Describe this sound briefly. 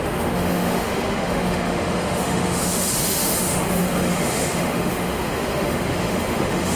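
GO Transit bilevel passenger train rolling slowly through curved trackwork and switches, its steel wheels squealing in high-pitched bursts on and off over a steady rumble and hum, with scattered clicks as the wheels cross rail joints.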